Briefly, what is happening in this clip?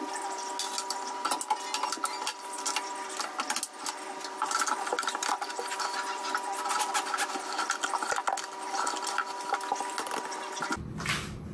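Irregular light clicks, taps and rubbing of small objects being handled, over a steady hum of several fixed tones.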